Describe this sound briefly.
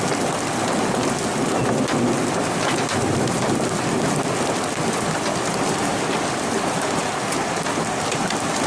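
Steady rain falling, with many irregular sharp taps of drops striking a hard surface.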